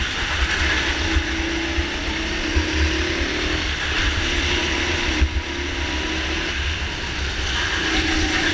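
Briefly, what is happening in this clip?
Go-kart motor heard from on board.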